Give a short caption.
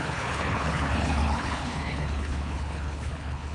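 A motor vehicle passing by.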